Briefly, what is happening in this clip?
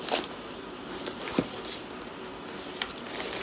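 Handling noise from a pair of chunky sneakers being turned over in the hands: scattered rustles and light clicks of the paper hang tag and plastic wrapping.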